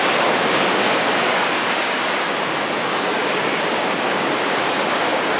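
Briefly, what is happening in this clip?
Waves washing onto a rocky shore, a steady rush of surf.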